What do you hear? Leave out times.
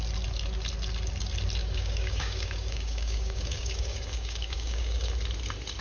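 Water running from a garden hose and splashing onto wet soil and plants, a steady crackle of small splashes.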